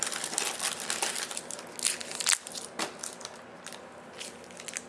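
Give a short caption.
Plastic candy wrappers crinkling and rustling in a hand, with irregular sharp crackles throughout.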